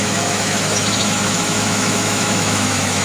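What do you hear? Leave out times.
Outboard motor of a passing small boat running, shifting in pitch and growing louder as it comes near.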